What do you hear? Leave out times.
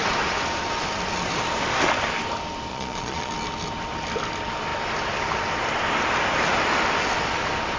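Surf-like rushing noise of waves, swelling and ebbing slowly, with a steady thin high tone under it and a couple of brief sharp ticks.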